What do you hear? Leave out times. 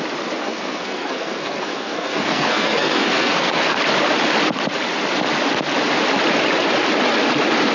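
Shallow mountain river rushing over rocks.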